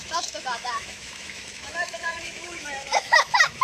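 Young voices talking over a steady hiss, rising to loud excited shouts about three seconds in.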